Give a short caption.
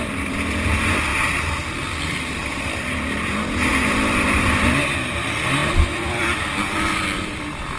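Motocross dirt bike engine being ridden hard, its revs rising and falling repeatedly through gear changes and corners, heard close up from an onboard camera.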